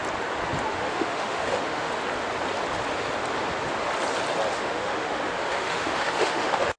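Shallow river flowing, a steady rush of water that cuts off suddenly near the end.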